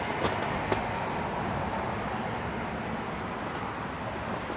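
Steady outdoor background noise, with a couple of faint clicks about half a second and a second in.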